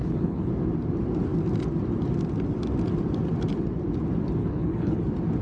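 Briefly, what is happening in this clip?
Steady cabin roar inside an Airbus A321neoLR airliner in flight, from its engines and the airflow over the fuselage.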